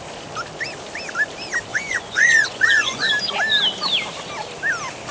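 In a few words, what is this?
puppy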